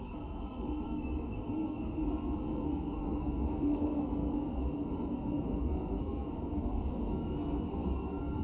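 Euskotren UT200 electric train standing still with its equipment running: a steady hum over a low, even rumble.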